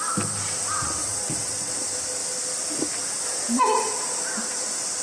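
Repeated short bird calls, with one louder call about three and a half seconds in, over a steady high-pitched insect drone.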